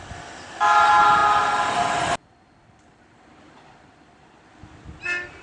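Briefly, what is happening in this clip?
Horns of several Japanese trains, one clip after another with abrupt cuts between them: steady blasts and several shorter ones.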